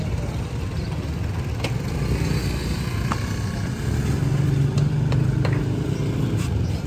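Steady low rumble of road traffic and vehicle engines, with a few light knocks scattered through it.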